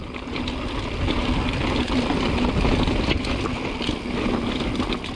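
Mountain bike riding down a rocky trail: steady wind rumble on the microphone with the tyres crunching and the bike rattling over rock and stones.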